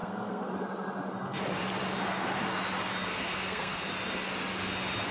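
Steady background noise: an even hiss with a constant low hum underneath.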